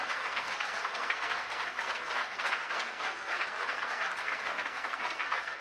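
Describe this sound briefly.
Audience applauding.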